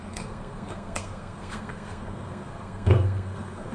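A few light clicks and taps as a plastic measuring spoon and the mixing bowl are handled, then one louder knock with a dull thud about three seconds in.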